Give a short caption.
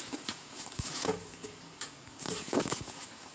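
Handling noise from a phone held in the hand as it is carried.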